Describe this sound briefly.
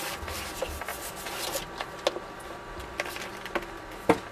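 A parcel being unwrapped by hand.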